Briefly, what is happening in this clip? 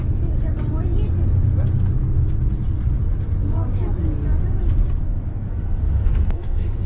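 Cabin noise inside a moving hybrid diesel-electric double-decker bus.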